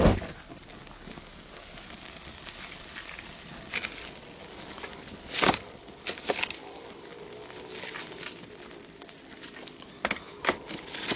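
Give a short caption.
Forge fire being lit.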